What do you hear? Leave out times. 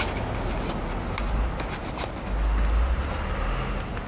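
Outdoor street ambience with a steady low vehicle rumble and a few faint clicks.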